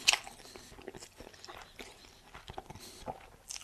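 A man chewing a mouthful of soft bun and turkey burger with cheese close to the microphone: a run of short moist mouth clicks, the loudest about a third of a second in.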